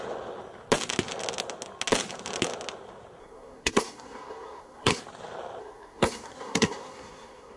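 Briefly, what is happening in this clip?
Jorge 'Black Cat' 25-shot 30 mm firework cake firing.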